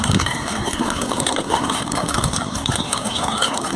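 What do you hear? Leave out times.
Waterfowl splashing and calling on the water as they are fed bread, with many short high chirps and clicks.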